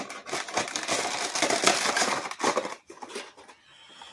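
Packaging being handled: crinkling and rustling of plastic and cardboard with many small crackles, dying down about three seconds in.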